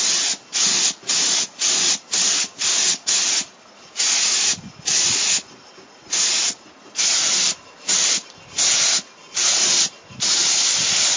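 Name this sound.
spray gun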